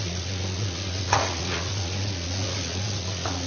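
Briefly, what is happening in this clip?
Small gooseberries sautéing in sesame oil in a pan, a faint steady sizzle.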